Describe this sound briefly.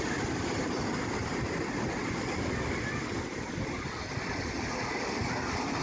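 Sea surf washing in steadily, with wind buffeting the microphone.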